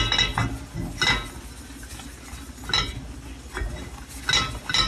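Stainless steel frying pan clinking and knocking against the stove grate as it is wiped out with a paper towel: a handful of sharp metallic clinks at uneven intervals, each with a brief ring.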